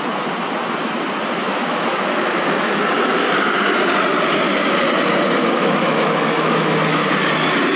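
A steady rushing noise that swells about three and a half seconds in and eases near the end.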